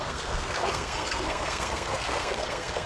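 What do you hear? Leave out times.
Steady wash of river current flowing around a canoe, an even rushing and trickling of water.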